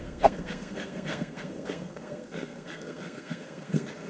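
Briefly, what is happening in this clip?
Husky puppy panting right at a GoPro strapped to her harness, with fur and harness rubbing and clicking against the camera.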